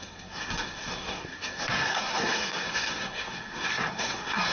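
Wooden peel and tools knocking and scraping at the mouth of a brick bread oven, with one sharp knock about two seconds in and lighter knocks at the start and near the end.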